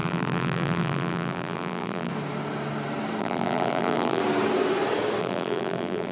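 Farm tractors' diesel engines running as two tractors drive past one after the other, the engine sound swelling as each goes by.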